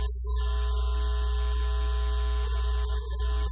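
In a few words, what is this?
electrical hum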